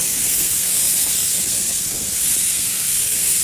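Steady hiss of steam escaping at the cylinders of a slowly moving C58-class steam locomotive.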